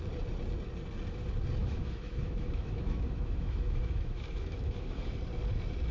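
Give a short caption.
Wind buffeting the microphone of a chest-mounted action camera on a moving road bike, with street traffic.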